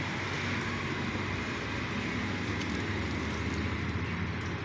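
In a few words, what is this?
road traffic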